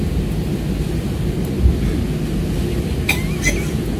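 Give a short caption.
Steady low rumble inside an airliner cabin during a heavy downpour.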